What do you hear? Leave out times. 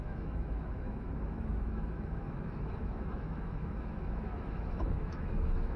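Toyota Prius driving on city streets, heard from inside the cabin: a steady low rumble of road and car noise.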